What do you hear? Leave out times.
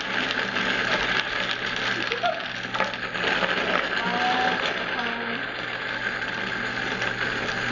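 High-speed blender running, blending soaked macadamia nuts into water as more nuts are added to the jar.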